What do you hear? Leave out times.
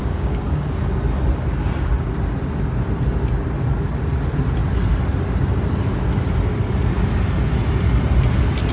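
Road noise inside a moving car: a steady low rumble of engine and tyres.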